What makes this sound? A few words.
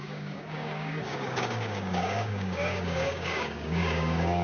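rally car engine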